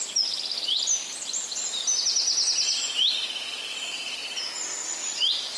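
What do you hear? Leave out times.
Songbirds singing and calling: a constant run of short high chirps and quick trills, several birds overlapping.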